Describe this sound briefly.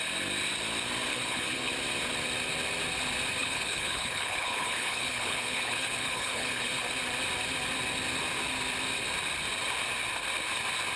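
Engine of a winged 500cc micro sprint car at racing speed, heard from the cockpit over steady rushing noise. Its pitch climbs several times as it accelerates and holds steady in between.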